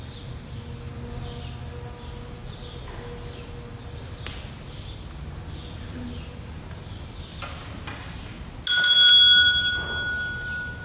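A small bell struck once about nine seconds in, ringing with a clear high tone that fades over a couple of seconds: the signal that Mass is beginning. Before it, only a faint background.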